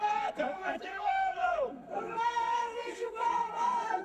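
Group of men singing an Amazigh ahidous chant together, long rising and falling sung lines, with a short break about two seconds in.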